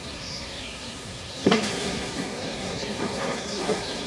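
Electric sliding gate motor starting with a click about one and a half seconds in, then running with a steady, even hum as it drives the gate closed.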